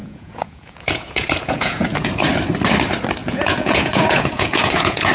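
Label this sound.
paintball marker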